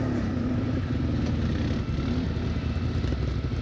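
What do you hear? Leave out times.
Can-Am 400 XT ATV's single-cylinder engine running under load, its pitch rising and falling as the throttle is worked over rough ground.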